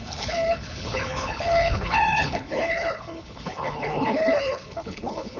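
Mixed flock of chickens clucking while feeding on greens: a string of short clucks and calls from several birds, some overlapping.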